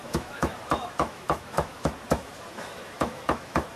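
Cleaver chopping meat on a thick wooden chopping block: sharp, even strokes about three and a half a second, with a short pause about two and a half seconds in.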